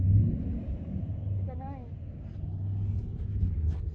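Wind buffeting a phone's microphone: an uneven low rumble that surges and fades, loudest near the start.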